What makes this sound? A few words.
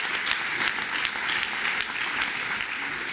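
applause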